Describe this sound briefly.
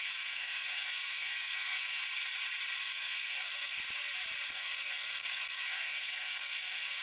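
A steady, even hiss with no hammer blows to be heard.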